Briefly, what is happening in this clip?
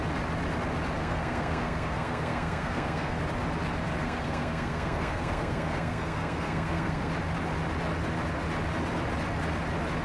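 Loud, steady drone of a container ship's engine room machinery, with a constant low hum and no break or change.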